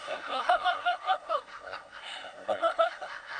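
Someone laughing in quick 'ha-ha-ha' pulses, two bursts about two seconds apart.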